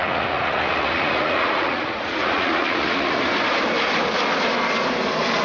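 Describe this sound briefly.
Military jet taking off, its engine noise loud and steady, with faint whining tones that slowly slide in pitch as it passes.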